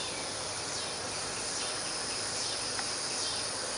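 A steady, high-pitched chorus of insects in the trees.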